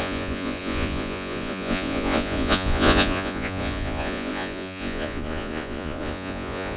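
Mountain bike rolling fast over rock and loose gravel, heard from the handlebars: tyres crunching and the bike rattling and clicking. Sharp knocks from hits on the rough ground are loudest about two and a half seconds in.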